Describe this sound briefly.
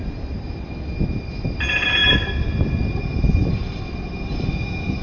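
Two-car Siemens S200 LRV4 light-rail train running through a curve at an intersection, with a low rumble and knocks from the wheels on the track and a faint steady high whine.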